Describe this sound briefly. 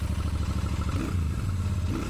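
Royal Enfield Shotgun 650's 648cc parallel-twin engine running, its exhaust giving a low rumble.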